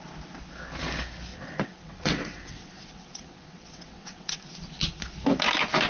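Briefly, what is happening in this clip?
Black marker scratching faintly on construction paper, a few sharp clicks of the marker and its cap.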